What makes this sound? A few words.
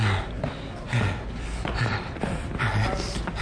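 breathing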